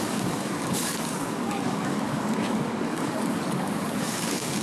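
Thin pancake sheets sizzling on a hot flat griddle: a steady hiss that swells about a second in and again near the end.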